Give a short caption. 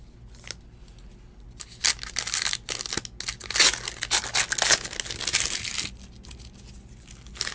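Trading-card pack wrappers being torn open and crinkled by hand, in three noisy spells.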